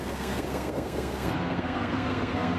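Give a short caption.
Steady machinery drone over a rushing hiss.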